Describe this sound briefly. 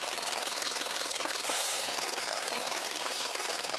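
Small engine powering a rebar bending machine, running steadily with a rapid rattling beat. A couple of brief metal clanks come as the steel rebar is bent.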